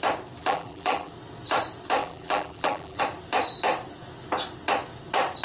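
Chef's knife slicing mushrooms thinly on a cutting board: a steady rhythm of knife strikes on the board, between two and three a second, some with a faint metallic ping.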